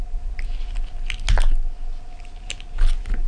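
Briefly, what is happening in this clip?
A cat batting and tugging at cellophane tape on a plastic tape dispenser, heard close up: irregular taps, clicks and crinkles with low bumps against the desk.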